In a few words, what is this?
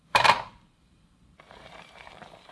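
sieve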